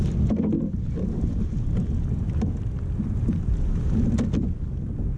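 Wind buffeting the microphone in a steady low rumble, with a few light knocks.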